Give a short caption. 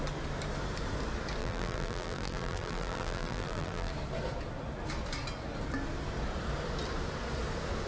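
Commercial kitchen during service: the steady roar of the extraction hood over the cooking line, with a low hum and a few light clinks of utensils.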